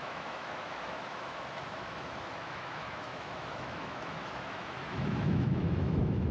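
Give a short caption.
Heavy downpour hissing steadily through an open window during a thunderstorm.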